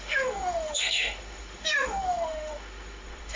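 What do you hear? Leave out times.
Pet parrot imitating gunfire.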